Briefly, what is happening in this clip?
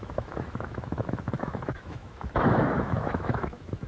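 Five loud, sudden gunshots spread across the stretch, each trailing off in a long, rumbling tail, with a dense clatter between them.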